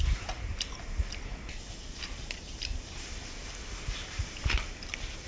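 Handling noise from a handheld phone: scattered small clicks and soft low knocks, with one sharper click almost four and a half seconds in.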